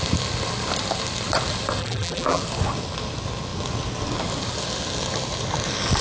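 Onions and red bell peppers sizzling gently in a sauté pan, a low steady hiss. A few sharp clicks cut through it, the loudest about two seconds in.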